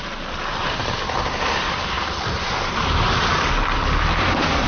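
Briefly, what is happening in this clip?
1995 Honda Civic hatchback driving slowly up and into the shed over slush and gravel, its engine and tyres growing louder as it comes close.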